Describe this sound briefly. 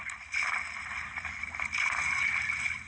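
Hammerhead shark thrashing at the surface right beside a kayak.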